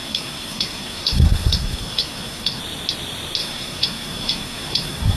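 Gotek USB floppy emulator clicking evenly, about two clicks a second, as it steps through the disk while CP/M loads CIS COBOL, over a faint steady high whine. Two soft low thumps come in, about a second in and near the end.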